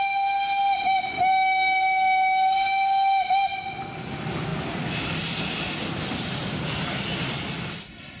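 Steam locomotive whistle blowing: a short toot, then a long steady blast of about two seconds, followed by several seconds of hissing steam. Near the end the sound drops abruptly to a quieter, steady background noise.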